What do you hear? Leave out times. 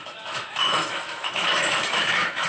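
Ladle stirring and scooping ice cubes in a glass jug.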